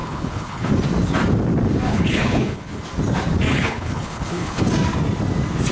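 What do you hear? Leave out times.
A steady low rumble throughout, with voices talking in the background.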